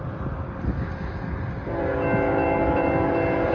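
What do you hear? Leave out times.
A BNSF locomotive's forward-facing Nathan K5HL five-chime air horn sounding the grade-crossing signal, long, long, short, long, as the train approaches.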